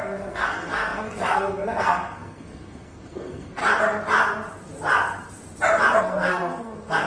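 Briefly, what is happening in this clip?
Dogs barking in a clinic kennel ward, a run of short barks that comes in two bunches, with people talking alongside.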